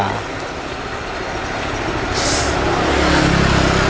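A motor vehicle passing on the road, its low engine rumble building over the last two seconds.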